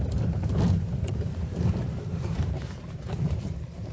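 A small off-road vehicle driving slowly over a leaf-covered dirt track: a steady low rumble with scattered light ticks and rustles.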